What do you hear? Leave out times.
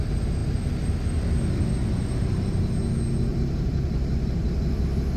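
City bus engine running, heard from inside the passenger cabin as a steady low rumble with road noise.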